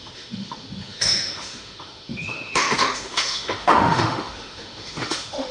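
Whiteboard eraser wiping across the board in a few short swipes, with knocks and rustling in between.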